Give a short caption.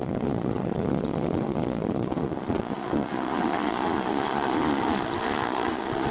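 Boeing 737-800's CFM56 jet engines running through landing, swelling to a broad roar as the airliner passes, touches down and rolls out, with wind buffeting the microphone.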